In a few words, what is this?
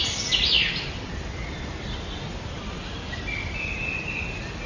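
bird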